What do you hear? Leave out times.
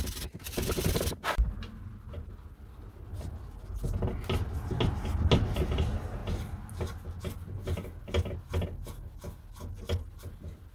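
A steel wire brush scrubbing paint and rust off the metal casting of an old bathroom scale in short spells.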